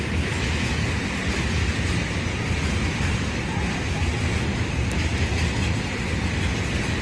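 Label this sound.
freight train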